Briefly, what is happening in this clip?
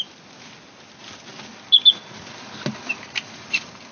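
Week-old Brahma chicks peeping in runs of short, high-pitched chirps, among scattered short clicks and rustles as the chicks move about in grass-clipping bedding.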